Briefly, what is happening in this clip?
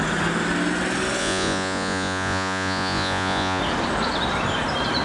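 Street traffic with cars and trams passing, a steady rush of road noise.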